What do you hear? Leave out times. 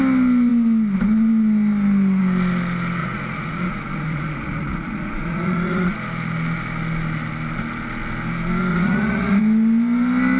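Race motorcycle engine running hard at high revs.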